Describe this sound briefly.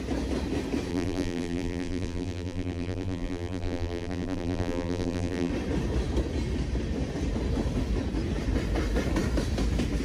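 A Norfolk Southern freight train's cars rolling past close by, wheels clacking steadily over the rail joints over a continuous low rumble.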